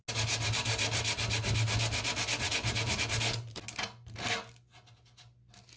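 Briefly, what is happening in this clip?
Sandpaper rubbing on the old finish of a wooden bench top, in several long stretches of quick, even strokes that start and stop abruptly.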